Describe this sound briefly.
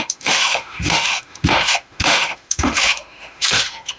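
Sharp kitchen knife slicing through peeled pineapple flesh onto a cookie sheet.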